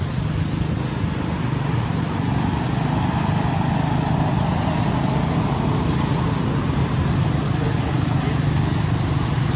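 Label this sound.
traffic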